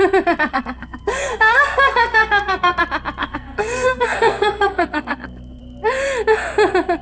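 A woman's mocking laugh, acted: quick runs of high ha-ha pulses that fall in pitch, in several bursts with short breaks between.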